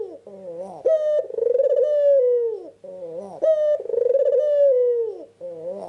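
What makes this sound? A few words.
dove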